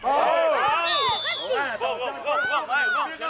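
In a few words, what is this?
children's voices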